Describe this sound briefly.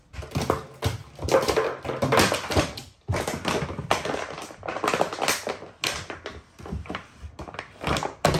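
A puppy playing hard on a wooden floor: a busy, irregular run of knocks, taps and thuds, with low growling in places.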